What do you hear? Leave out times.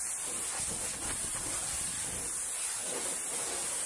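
High-pressure washer jet spraying water against a truck's panels, mudguard and wheel: a steady, loud hiss.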